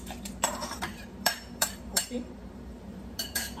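A metal spoon scraping and tapping against a bowl as sliced strawberries are pushed out of it into a blender jar, giving a run of sharp clinks, the three loudest coming close together about one and a half to two seconds in.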